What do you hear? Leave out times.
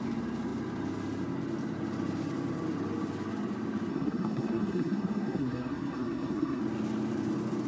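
Electric-motor-driven e-waste shredder running steadily with a low mechanical drone.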